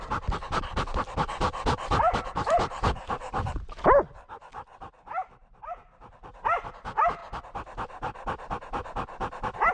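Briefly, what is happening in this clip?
West Siberian laika panting hard and fast right at the collar-mounted camera.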